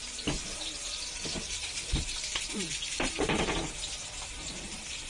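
Food frying in oil in a steel wok, a steady sizzle, with a few sharp knocks of a utensil against the pan, the loudest about two seconds in.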